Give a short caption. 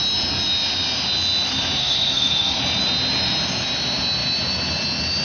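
English Electric Canberra's twin Rolls-Royce Avon turbojets running as the aircraft taxis, a loud roar with a high whine.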